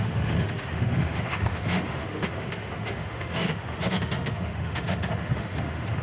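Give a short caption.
A jeep's engine running under load as it drives over a rough dirt track, heard from inside the cab, with frequent knocks and rattles as the vehicle jolts over bumps.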